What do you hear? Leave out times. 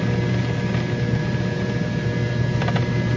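Steady cabin hum of a McDonnell Douglas MD-80 airliner taxiing, from its rear-mounted Pratt & Whitney JT8D turbofan engines, with a low drone and several steady whining tones over it.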